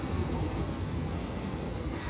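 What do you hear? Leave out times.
Hankyu electric commuter train running, heard from inside the car: a steady low rumble of wheels and motors on the track.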